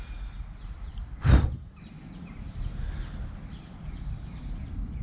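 Outdoor ambience on a handheld camera microphone: a steady low wind rumble, broken about one and a half seconds in by one brief loud puff of wind or breath on the microphone.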